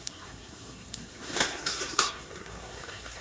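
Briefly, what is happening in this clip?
Sparse, faint clinks and taps of small clay bowls and kitchen utensils being handled.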